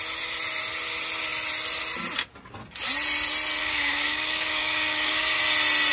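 Cordless drill spinning a wire wheel against the Ford 300 inline-six's cast-iron block, scrubbing the manifold mounting surface clean. It runs with a steady whine, stops briefly about two seconds in, then starts again and runs on.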